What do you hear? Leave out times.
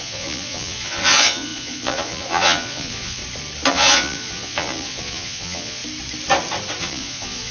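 French toast slices and chicken sausage patties sizzling steadily on a Blackstone 22-inch steel flat-top griddle. A metal spatula scrapes and taps against the griddle top many times at irregular intervals as the food is worked and turned.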